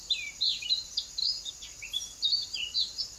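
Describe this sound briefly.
Wild songbirds singing.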